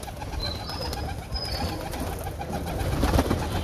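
Domestic pigeons cooing softly, with a brief knock about three seconds in.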